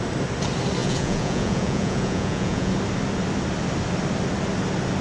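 Steady low mechanical hum under an even rushing noise, the running background of a large factory hall.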